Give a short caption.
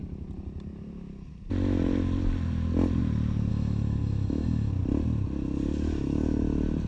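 Enduro dirt bike engine running along a trail, its level shifting as it goes.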